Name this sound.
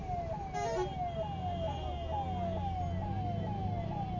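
siren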